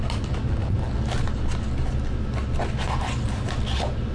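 Light handling sounds of trading-card boxes and packs: soft, scattered clicks and rustles, about two a second, over a low steady hum.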